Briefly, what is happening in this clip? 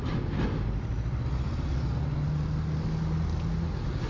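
Sport motorcycle riding at road speed, with heavy wind noise on the microphone. After slowing down.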